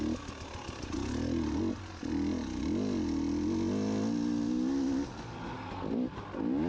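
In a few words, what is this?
dirt bike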